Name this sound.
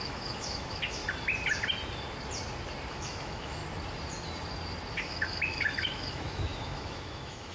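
bulbul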